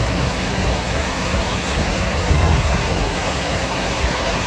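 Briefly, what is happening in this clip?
Heavy rain falling steadily.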